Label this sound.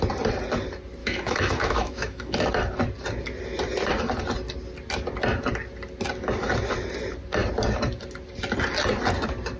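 spoon stirring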